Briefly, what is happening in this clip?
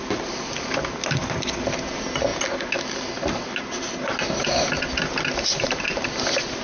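Irregular light clicks, taps and small knocks of hands working on an opened 2011 iMac, handling the bare LCD panel and its cables.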